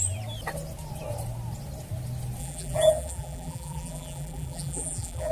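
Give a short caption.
Backyard birdsong with chickens clucking.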